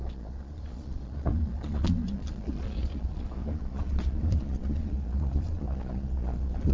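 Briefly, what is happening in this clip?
A 2011 Subaru Outback driving down a gravel road, heard from inside the cabin: a steady low rumble from tyres and engine, with frequent sharp clicks of gravel under the tyres.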